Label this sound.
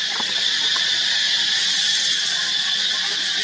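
insects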